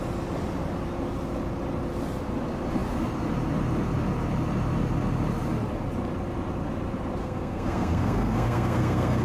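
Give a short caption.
Diesel bus engine and drivetrain heard from inside the passenger saloon, its note rising and falling in pitch as the bus works.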